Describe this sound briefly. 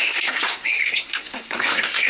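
Two-week-old ducklings peeping in short repeated chirps while splashing and dabbling in bathtub water as they feed on mealworms.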